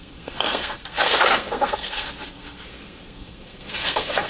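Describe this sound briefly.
Pages of a large art book being turned by hand.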